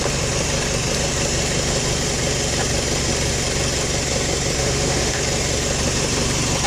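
Car engine idling steadily, heard with the hood open, with a few faint clicks from hands working at the battery hold-down.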